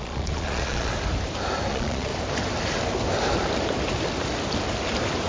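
Wind buffeting the microphone, with a low rumble, over the steady wash of small wind-driven waves lapping at a rocky reservoir shore.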